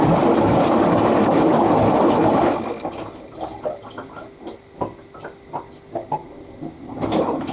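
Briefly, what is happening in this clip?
LG AiDD Steam direct-drive front-loading washing machine in its final rinse.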